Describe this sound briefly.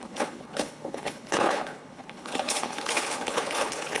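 A cardboard cereal box being handled and opened, with scattered rustles, clicks and one sharp knock.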